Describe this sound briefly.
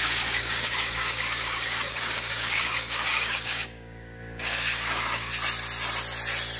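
Compressed air hissing steadily from an air nozzle as it blows out a small-block Chevy cylinder head, clearing loose dirt and leftover brake cleaner.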